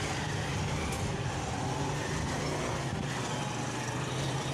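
Steady town background noise with a continuous low hum, like distant road traffic.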